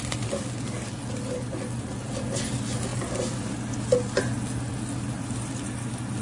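Green chilli-ginger paste and whole garam masala sizzling in hot oil in a steel pot while a wooden spatula stirs them. The spatula gives a few light scrapes and taps against the pot.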